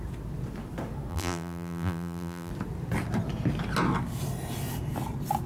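Scattered small clicks and taps of hands and tools handling the Harley Knucklehead's ignition timer linkage. The sharpest click is about four seconds in, followed by a short scratchy hiss.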